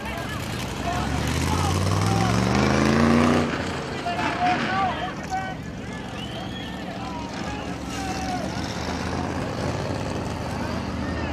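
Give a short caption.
Modified race car engines idling under scattered voices of people talking and calling out.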